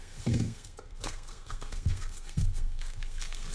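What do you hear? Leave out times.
Packaging of a sealed case of trading-card boxes being torn open by hand.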